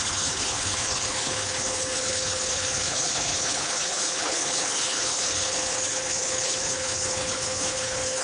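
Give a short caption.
Roomba robot vacuum running on a hardwood floor.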